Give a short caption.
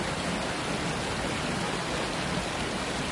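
Rows of small fountain jets splashing into a shallow pool, a steady rush of water.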